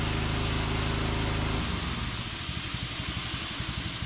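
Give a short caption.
Plasma cutter torch cutting thin steel: a steady high hiss of the arc and compressed air.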